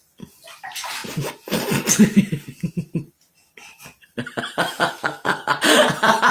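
A person laughing in quick repeated pulses: one run of laughter about half a second in, a short pause, then a longer, higher run of laughter from about halfway through.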